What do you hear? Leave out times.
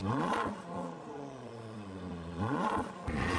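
A rapid series of supercar engine revs cut together from different cars, including the Ford GT, Bugatti Chiron and Ferrari 458 Speciale, each a short blip of the throttle rising and falling in pitch, with abrupt changes in sound between clips.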